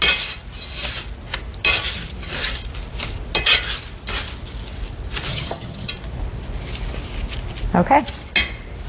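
Metal tongs clinking on a dish while chicken strips are pressed into crushed potato chips: irregular crunchy rustles and clinks, one or two a second.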